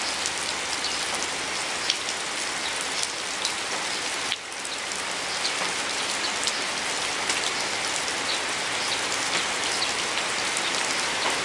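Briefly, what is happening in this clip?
Steady rain falling on leaves, with close drops ticking through the even hiss.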